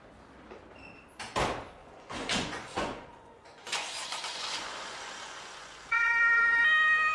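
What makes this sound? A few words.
ambulance siren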